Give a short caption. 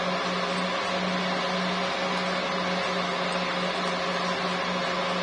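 A steady machine hum: a low drone with fainter higher tones over an even hiss, unchanging throughout.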